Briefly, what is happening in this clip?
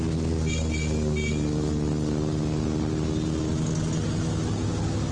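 An engine running steadily at one pitch.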